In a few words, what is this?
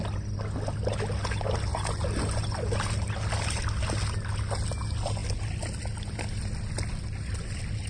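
dog splashing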